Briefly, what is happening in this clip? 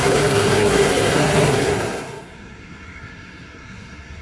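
Boeing 737-300's CFM56 turbofan engines running at low thrust while the airliner taxis, a loud steady jet whine with several held tones.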